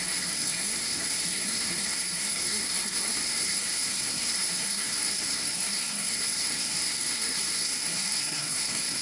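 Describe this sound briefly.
Chinese mini lathe taking an interrupted cut in hard tool steel with a DCMT 070204 blue nano carbide insert: a steady, high-pitched cutting noise over the hum of the lathe's motor and gearing.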